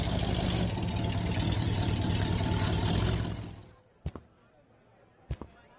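Pickup truck engine running, dying away about four seconds in, followed by a few sharp knocks of boot footsteps on pavement.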